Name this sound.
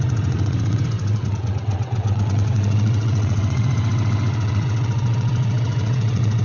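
motorcycle engine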